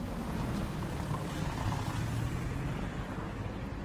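Street traffic: a car passing on a city street, a steady engine-and-tyre rumble that swells through the middle and eases toward the end.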